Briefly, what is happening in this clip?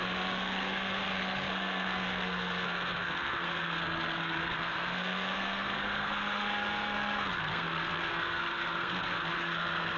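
Motorcycle engine heard from on board while riding.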